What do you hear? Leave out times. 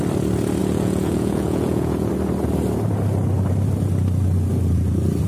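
Motorcycle engine running steadily at riding speed.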